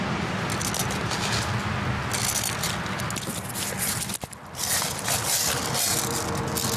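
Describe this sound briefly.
Airsoft guns firing in sharp clacks throughout.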